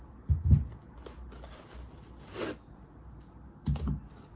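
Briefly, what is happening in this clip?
Crystal decanter pieces and tumblers being lifted out of foam packaging and set down on a table: foam scraping and rustling with many short knocks.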